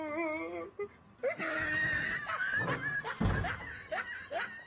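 A wavering, drawn-out cry, then a clatter and one heavy thump about three and a half seconds in as a cat leaps off the top of a wardrobe and the wardrobe door swings open, followed by a run of short rising cries.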